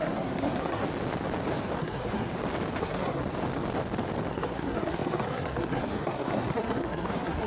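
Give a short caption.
Wind rushing over a microphone held out of a moving train's window, mixed with the train's steady running noise.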